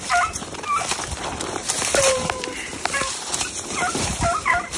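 A pack of beagles baying on a rabbit track: scattered short, downward-bending bawls and chops from several hounds, among sharp clicks and rustling.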